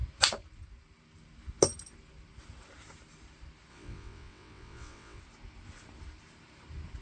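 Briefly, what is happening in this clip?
A copper bopper striking heat-treated Mississippi gravel chert in hard-hammer percussion flaking.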